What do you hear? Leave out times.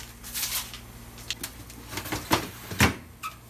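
Plastic freezer drawers and trays of a refrigerator knocking and clattering as food is handled and put away, with short bursts of packaging rustling. A steady low hum runs underneath.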